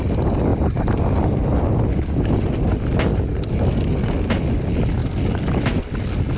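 Mountain bike rolling along a dry dirt singletrack: tyre noise and wind on the camera microphone make a steady low rush, with a few sharp clicks and rattles from the bike.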